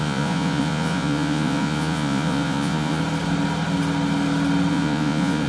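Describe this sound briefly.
Steady low machine hum made of several constant tones, over a faint even hiss.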